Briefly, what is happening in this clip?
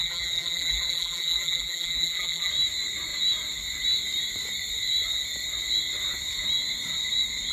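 Evening chorus of calling insects: a steady, high-pitched pulsing trill at several pitches.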